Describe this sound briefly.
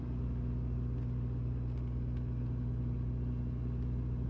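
Fishing boat's engine running steadily, a low even hum, with a few faint clicks over it.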